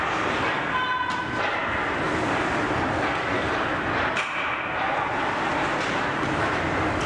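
Ringette game in an ice arena: a steady wash of crowd and game noise, with a brief pitched call about a second in and a sharp knock about four and a half seconds in.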